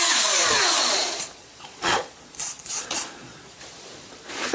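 Electric drill fitted with a 5/32-inch bit, just through a hole in the layout's roadbed, running and then spinning down as the trigger is let go, its whine sliding down in pitch within the first second. A few light knocks and clicks follow.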